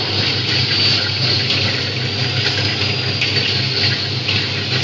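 Commercial popcorn seasoning machine running: popcorn tumbling in the rotating stainless-steel drum gives a steady hiss, over a low motor hum and a faint high whine.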